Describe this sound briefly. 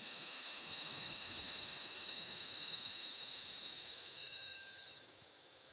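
A man's long, slow exhaled 'ssss' hiss through the teeth: the lung sound of the Six Healing Sounds practice.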